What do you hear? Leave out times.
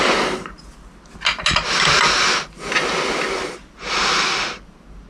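A man breathing in and out close to the microphone, about seven breaths, with the effort of the final tightening of a hub-motor axle nut with a spanner.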